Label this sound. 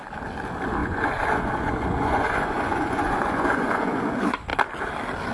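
skateboard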